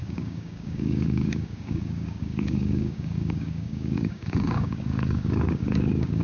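Cat purring close up: a low, steady rumble that comes in repeated pulses, under a second each.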